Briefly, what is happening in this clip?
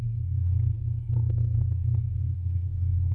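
NY Waterway ferry's diesel engines running with a steady, deep rumble while the boat is held at the pier, with scattered light knocks and footsteps on the deck over it.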